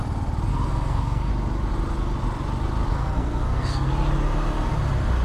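Motorcycle engine running steadily at low speed, a constant low hum with rumble on the microphone.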